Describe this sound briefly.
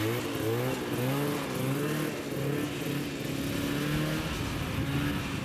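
A 1970s mini off-road tank's 400cc two-stroke engine running, its revs rising and falling again and again.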